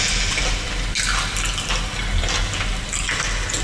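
Wet, sticky sounds of a sauce-covered boiled prawn being pulled apart and peeled by hand: scattered small crackles and clicks of shell, with sauce dripping and squishing in a glass bowl.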